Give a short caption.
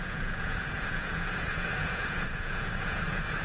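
Chevrolet Camaro 1LE at speed on a road course: engine running hard under a dense, steady rush of road and wind noise.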